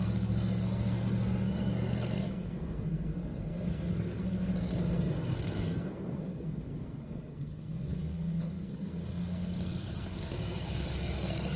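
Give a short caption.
Car engines running near idle.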